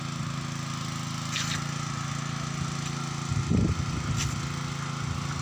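A small engine running steadily at a constant pitch, with a brief crackling rustle of dead branches about three and a half seconds in as they are pulled about in the mud.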